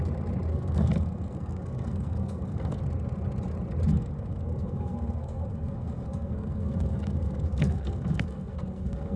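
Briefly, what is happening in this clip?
City bus under way, heard from inside the passenger cabin.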